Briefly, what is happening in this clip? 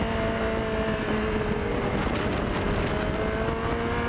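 Onboard sound of a 2005 Yamaha YZF-R6's inline-four engine, running through a Roadsitalia slip-on silencer with its dB killer removed, at speed on a race track. The revs fall and rise with the throttle.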